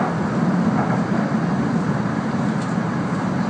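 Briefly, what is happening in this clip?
E2 series Shinkansen running noise heard from inside the passenger cabin: a steady low rumble and rush.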